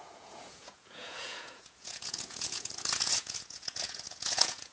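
Foil wrapper of a 2017 Phoenix Football card pack being torn open and crinkled by hand, faint; the crackling starts about two seconds in and comes in uneven bursts.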